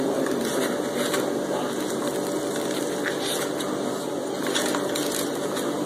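Dry rub shaken from a metal-lidded shaker jar, the grains pattering onto raw pork and an aluminium sheet pan in a few light shakes, with soft handling of the meat.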